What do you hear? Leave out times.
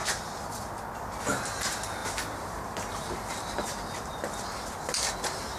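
Scattered light clicks and knocks of hand tools and metal parts as the turbo manifold and turbocharger are fitted to the engine, over a steady background hiss.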